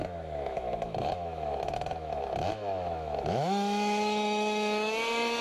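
A TPR 86cc two-stroke scooter engine with its ignition timing retarded 3° (0.16 mm BTDC) revs up and down several times. At about three and a half seconds it climbs sharply into a steady high-pitched wail at high revs, stepping up slightly near the end. The rider felt it sluggish on this timing, struggling to get on the pipe.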